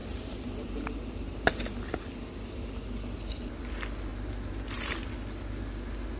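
A spade and metal rods scrape and knock through rubble, husks and dry debris, with one sharp clink about one and a half seconds in and a brief scraping rush near the end, over a steady low hum.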